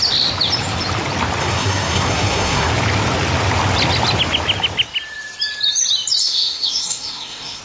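Rushing, splashing water with small birds chirping and trilling over it. The water cuts off abruptly about four and a half seconds in, leaving only birdsong with a brief steady whistle.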